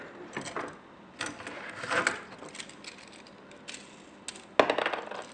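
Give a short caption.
Plastic side-release buckles and metal parts of a paracord jig clicking and clattering as they are unclipped, handled and set down: irregular clicks and knocks, a few of them louder.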